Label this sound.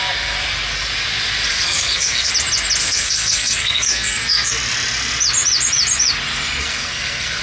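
steam whistle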